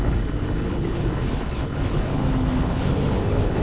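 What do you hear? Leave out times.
Road and engine noise of a moving car heard from inside the cabin on a wet road.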